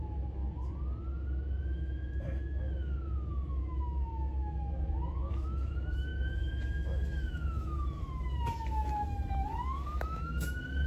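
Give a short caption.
UK police vehicle sirens.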